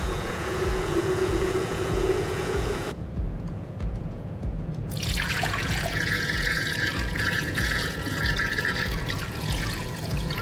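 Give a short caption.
Tap water running from a sink faucet into a metal measuring pitcher, its filling tone rising slightly. After a short break, the water is poured from the pitcher through a plastic funnel into a glass carboy partly full of water, a louder, steady splashing rush.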